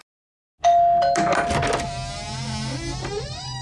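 After a brief silence, a doorbell rings about a second in with a steady high tone. A cluster of tones gliding up and down follows and fades away.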